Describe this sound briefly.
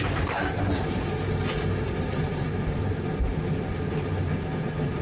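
A steady mechanical hum in a home kitchen, like a running fan or appliance, with a few short clinks of cookware.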